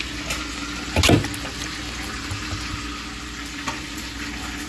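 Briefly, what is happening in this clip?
Steady hiss like a running kitchen tap.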